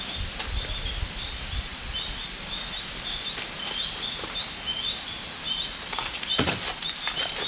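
A small bird chirping over and over in short high notes, over a low rumble in the first couple of seconds, with a few sharp knocks near the end.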